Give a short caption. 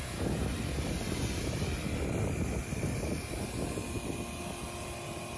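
Electric ride-on vacuum sweeper running: a steady mechanical whir with a thin high whine over it, swelling louder in irregular surges.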